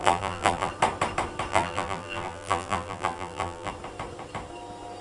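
Light knocks and clicks inside a front-loading washing machine's drum as a cat reaches in and paws at it: a quick, irregular run of about three or four a second that grows fainter and dies away near the end.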